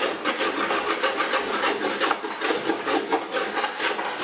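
A Veritas molding scraper scraping along the cedar strips of a wooden kayak hull in quick, repeated strokes, knocking off dried glue and high spots between the strips.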